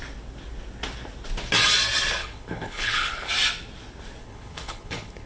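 A spatula scraping against a glass mixing bowl while diced apples are stirred into a thick fritter batter. There are two scraping swishes, about two and three seconds in.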